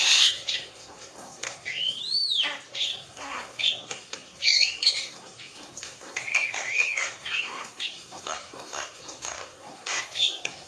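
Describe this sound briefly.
Javan myna chattering and singing nonstop.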